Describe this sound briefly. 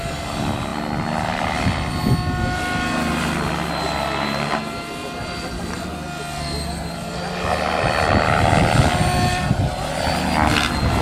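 Radio-controlled 3D helicopter in aerobatic flight.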